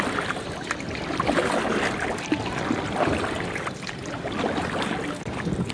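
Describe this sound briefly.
Water splashing and sloshing around a small boat, with many short irregular splashes, and wind on the microphone.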